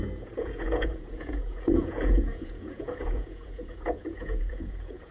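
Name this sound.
water slap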